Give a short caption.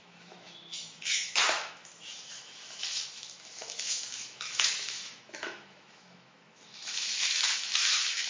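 Clear plastic shrink-wrap crinkling as it is torn and pulled off a small cardboard box, in several rustling bursts.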